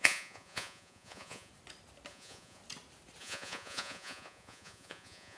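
Small cardboard box being opened by hand: a sharp click as the flap comes free, a second click soon after, then light ticks and rustling as a clear plastic display case is slid out of the box.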